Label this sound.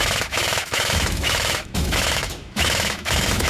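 airsoft gun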